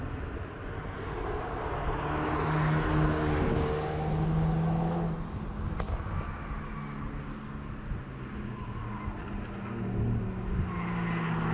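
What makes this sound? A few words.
car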